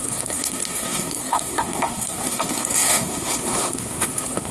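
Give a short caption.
Wood fire crackling under a cast iron cauldron, with scattered sharp pops.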